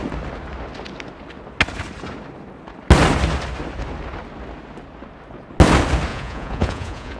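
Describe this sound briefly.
Maltese aerial firework shells bursting overhead in daylight as loud bangs.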